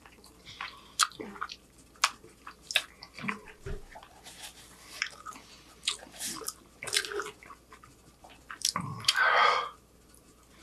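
Close-up mouth sounds of a man chewing a mouthful of burger, with wet smacks and lip and tongue clicks. A louder rush of noise lasts about a second near the end.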